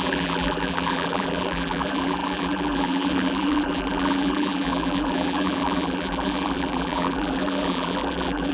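360 S6 robot vacuum cleaner running on a carpet: its suction fan and brushes give a steady whir with a constant hum.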